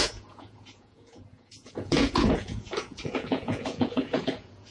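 A plastic clack as the hand-cranked top of a Tupperware Speedy Chef mixing pitcher is set on. Then, about two seconds in, a run of rapid plastic clattering for two to three seconds as the crank is turned to whisk cake batter.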